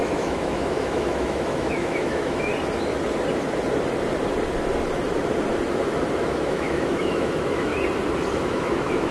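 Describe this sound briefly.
Steady rushing of a waterfall and stream, with a few faint short high chirps scattered through it.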